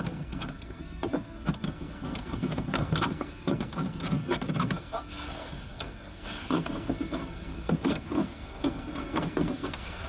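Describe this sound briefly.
Plastic trim-removal tools and hand tools clattering in a tool tray, with irregular clicks and knocks as the plastic boot trim and its clips are worked loose.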